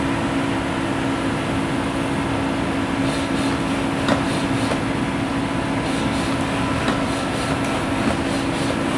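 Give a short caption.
TORO humanoid robot at work: a steady machine hum with two constant low tones.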